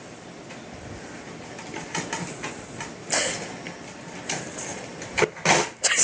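A cat leaping from the top of a wooden cabinet, with a quick run of knocks and thumps near the end, the last one the loudest, over a steady low hiss.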